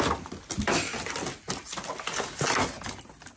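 Cardboard doll packaging scraping and rustling as it is worked out of its box, with a few sharp knocks and cracks, the loudest about half a second in and again about two and a half seconds in.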